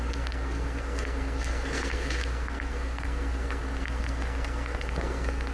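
Cat eating from a paper bowl: a quick, irregular run of small wet chewing clicks, over a steady low hum.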